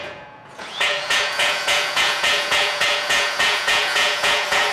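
Angle grinder with an abrasive disc grinding a cast aluminium fan hub. It fades briefly near the start and spins back up about a second in, then grinds with a steady whine that pulses about four times a second as the disc bites.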